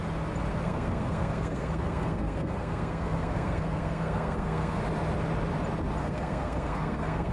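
1960 Ford Thunderbird's V8 running steadily at cruising speed, heard from inside the open convertible with a constant wash of wind and tyre noise over the low engine hum.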